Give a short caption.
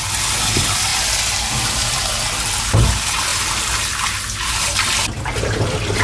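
Soybean sprouts rustling and crackling as they are handled in a stainless steel bowl.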